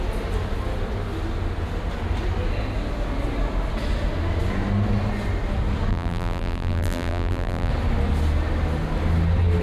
Binaural recording of Astoria metro station
recorded with Soundman OKM + Sony D100
sound posted by Katarzyna Trzeciak
11 June 2017, ~14:00